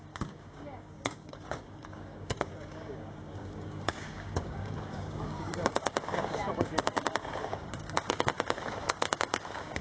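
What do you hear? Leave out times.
Blank small-arms fire from a battle re-enactment: machine-gun bursts and single rifle shots cracking in quick succession throughout.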